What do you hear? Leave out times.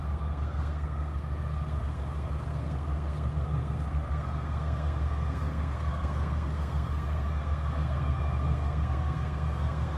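Large motor yacht's engines running at low speed as it moves slowly past close by.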